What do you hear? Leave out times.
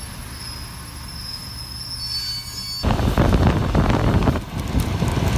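ET2 electric multiple unit heard from inside the carriage: a steady low running rumble that slowly quietens.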